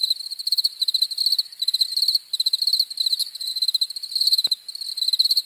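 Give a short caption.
A chorus of European field crickets chirping steadily at night, a dense pulsing high-pitched trill that never stops.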